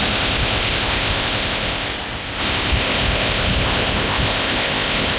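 Wind blowing through leafy trees, a steady rustling hiss that eases briefly about halfway through, then picks up again.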